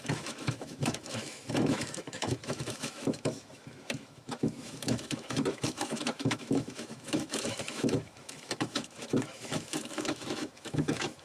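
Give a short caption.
Irregular crackling, scraping and clicking of the RV's underbelly liner and insulation as the hole around the shower drain is worked open by hand.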